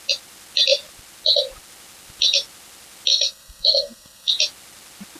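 Computer mouse buttons clicking faintly, about a dozen clicks, mostly in quick pairs, as curves and surfaces are picked on screen.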